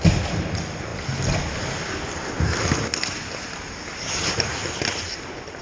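Ice hockey play up close: skates scraping and carving across the ice, with a few sharp clacks of stick and puck, one just after the start and another about two and a half seconds in.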